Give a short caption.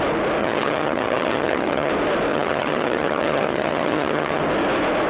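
Moscow Metro 81-717.5 'Nomernoy' car running at speed, heard from inside the passenger cabin: a loud, steady rumble of wheels on rails and running gear that holds unchanged throughout.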